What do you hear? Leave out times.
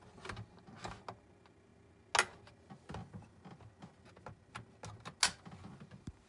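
Mechanical keyboard with blue switches.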